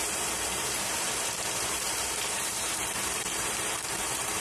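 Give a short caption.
Steady hiss with a faint steady hum under it, dotted with many small crackles and clicks from tongs and hands handling fish fillets on crinkly aluminium foil in a metal tray.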